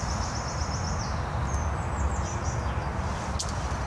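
Woodland birds singing: a rapid high trill of about ten notes in the first second or so, then scattered chirps, over a steady low rumble. A single sharp click about three and a half seconds in.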